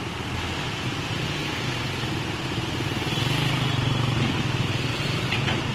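Diesel engine of a fuel tanker truck running with a steady low hum as the truck drives slowly past through flood water. The hum swells a little about halfway through.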